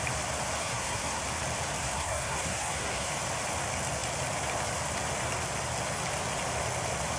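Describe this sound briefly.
Steady ambient noise: a low rumble under an even hiss, with no distinct calls or other events.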